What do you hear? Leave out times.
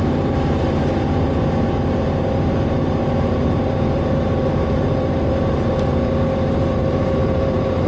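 Steady running noise heard from inside a passenger train carriage: a hum with a few fixed tones over a rumble.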